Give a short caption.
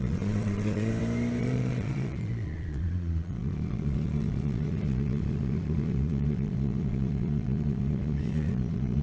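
Turbocharged Subaru Justy engine heard from inside the cabin while driving.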